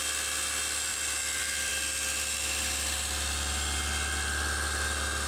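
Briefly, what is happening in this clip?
Renault Clio 1.2 16v four-cylinder petrol engine idling with a steady high-pitched whining buzz made of several constant tones.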